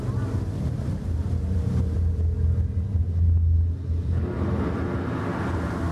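Low, steady rumble of a park ride train running through a dark section, loudest about three to four seconds in, with a rushing, hissing noise joining it from about halfway through.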